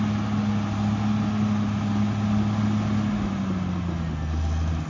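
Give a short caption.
A CAT D6R XL crawler bulldozer's diesel engine running steadily under load.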